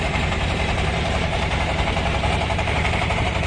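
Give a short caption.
Wooden river boat's engine running steadily, a loud, fast, even pulsing that does not let up.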